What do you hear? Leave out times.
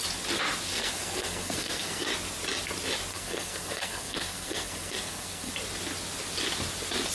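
Close-up chewing of fried chips.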